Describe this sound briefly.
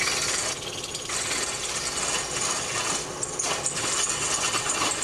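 Milling machine spindle driving a drill bit into a stripped main bearing cap bolt hole in a cast-iron Chevrolet 4.3 V6 block, opening it up for a thread insert.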